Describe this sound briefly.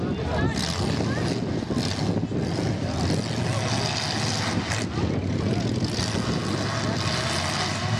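Demolition derby pickup trucks' engines running, a steady mechanical noise, with crowd voices and shouts over it.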